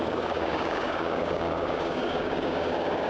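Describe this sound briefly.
NH90 helicopter in flight: loud, steady rotor and twin RTM322 turboshaft noise as it flies its display.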